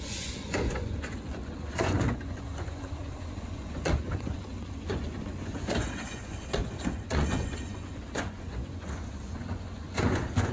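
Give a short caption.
Automated side-loader garbage truck working the curb: the diesel engine runs steadily while the hydraulic lift arm grabs and dumps plastic carts, with repeated knocks and clatters of the carts.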